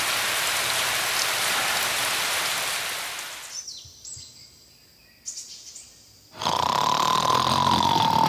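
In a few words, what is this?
snoring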